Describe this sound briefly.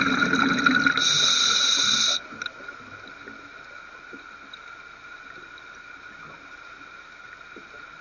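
Scuba diver's exhaled bubbles rushing out of the regulator underwater, three breaths.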